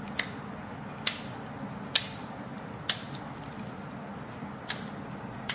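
The plastic slider-type guide comb of a Xiaomi Enchen hair clipper clicking through its length settings as it is adjusted: six sharp clicks, unevenly spaced about a second apart.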